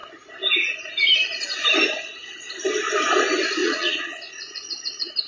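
Several small birds chirping and singing, with a rapid trill about half a second in and another near the end.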